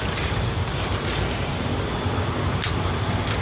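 Steady high-pitched chorus of insects, with one sharp click about three seconds in.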